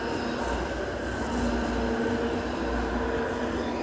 Sound effects > Vehicles
tram-apple-8
tramway, tram, vehicle, outside